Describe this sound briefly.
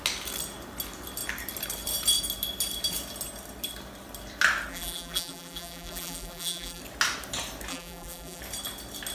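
Small dogs moving about on a tile floor: scattered light clicks and clinks.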